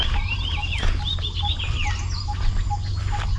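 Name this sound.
bird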